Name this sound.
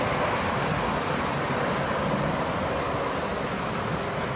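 fire truck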